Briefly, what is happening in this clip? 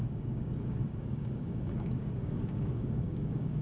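Steady cabin noise inside an Airbus A330 on approach: engine drone and airflow rumble from over the wing.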